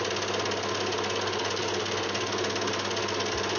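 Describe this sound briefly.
Super 8 film projector running with a steady mechanical clatter from its film-advance mechanism, over a low hum.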